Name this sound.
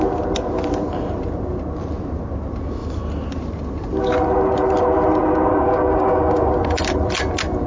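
train horn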